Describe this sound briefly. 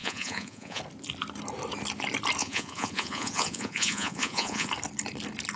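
Close-miked eating sounds: noodles slurped from tomato malatang broth and wet chewing, full of small clicks and smacks.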